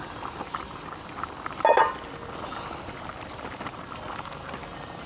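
Chicken simmering in plenty of liquid in a covered pan on the stove: a steady bubbling hiss, with a short sharp double sound about two seconds in.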